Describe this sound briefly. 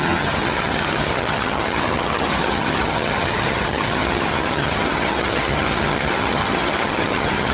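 Shallow rocky creek running, a steady wash of flowing water.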